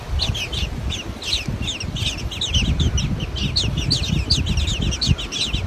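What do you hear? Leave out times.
Common blackbird nestlings begging to be fed.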